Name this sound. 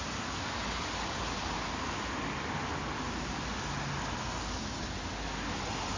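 rain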